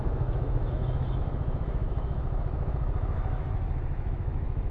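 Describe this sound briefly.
Steady rumble of a motorcycle in dense city traffic.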